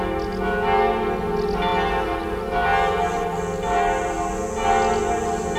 Montignac, Rue Du Calvaire, bees and bells
Montignac, France, 25 August 2008